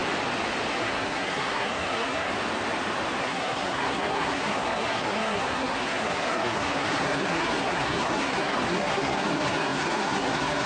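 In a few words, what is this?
ocean waves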